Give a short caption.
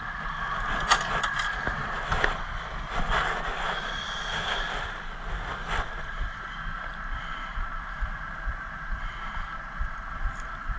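Water lapping against a small fishing boat's hull, with a steady faint high hum underneath.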